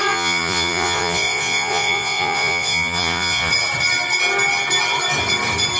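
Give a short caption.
Temple bells ringing continuously and densely.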